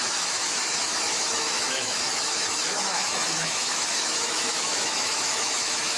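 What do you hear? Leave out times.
Toroidal coil winding machine running steadily, its wire-carrying ring turning through a toroidal core, giving an even, unchanging rushing whir.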